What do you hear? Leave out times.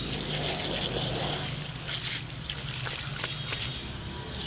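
Water from a handheld shower head spraying onto wet hair and splashing into a shampoo basin as the hair is rinsed.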